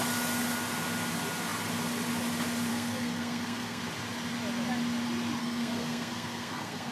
Nida, Lithuania - Supermarket Cleaning
Recordist: Raimonda Diskaitė
Description: Inside the Maxima supermarket. Cleaning machine, people talking and picking up objects off the shelf. Recorded with ZOOM H2N Handy Recorder.